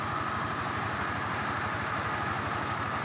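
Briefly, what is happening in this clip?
Engine-driven mobile rice huller running steadily while milling paddy, the engine and belt-driven milling machine giving a continuous drone with a steady high whine.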